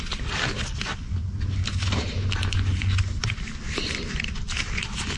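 Corrugated plastic split loom tubing crinkling and clicking in gloved hands as it is worked back over a wiring harness. It makes a run of small, irregular clicks and rustles.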